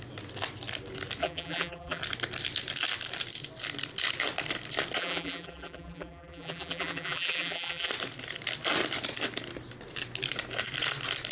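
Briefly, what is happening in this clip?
Foil wrappers of Topps Chrome baseball card packs crinkling and tearing as packs are ripped open and handled, in repeated irregular bursts.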